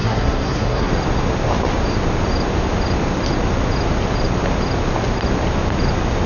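A cricket chirping faintly and steadily, a little over two short high chirps a second, over a low background hiss, with a few faint clicks.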